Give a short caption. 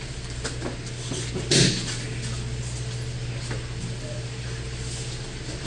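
A few scattered short thuds and knocks over a steady low hum.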